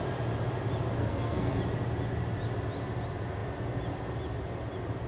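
Heisei Chikuhō Railway 400-series diesel railcar pulling away, its diesel engine's steady low drone slowly fading with distance.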